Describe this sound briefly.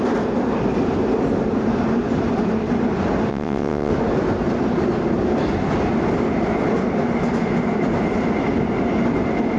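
81-775.2/776.2/777.2 "Moskva 2024" metro train heard from inside the car, running at speed through the tunnel: a steady rumble of wheels on rail with light, scattered rail clicks.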